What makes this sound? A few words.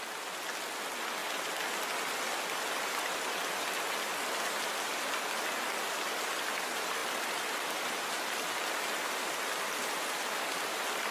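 rain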